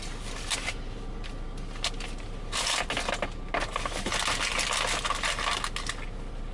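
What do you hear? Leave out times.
Clicks and crinkly rustling as a white phone charging cable and loose items are handled inside a car cabin.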